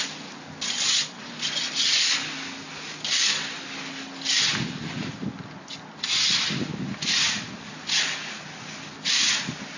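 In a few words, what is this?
rake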